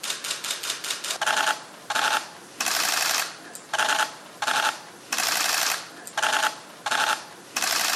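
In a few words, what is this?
camera shutter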